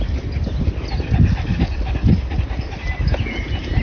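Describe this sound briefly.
Birds chirping in short repeated phrases, over irregular low thuds of footsteps from walking.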